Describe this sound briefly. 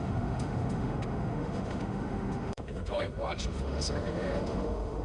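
Very loud Ford Mustang exhaust, heard from inside a following car as the Mustang accelerates.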